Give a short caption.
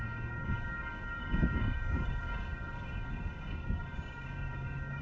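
Steady machine whine of several high tones over a low rumble.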